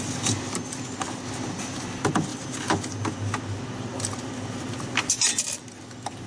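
Sharp plastic clicks and knocks from a Daewoo washing machine's drain valve housing being handled, over a steady low hum. A quick cluster of clicks comes just before the hum drops away near the end.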